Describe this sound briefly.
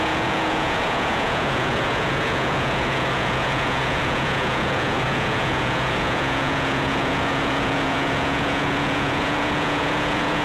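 Riding a motorcycle at road speed: loud wind noise on the microphone over the steady drone of the engine, whose pitch slowly rises and falls with speed.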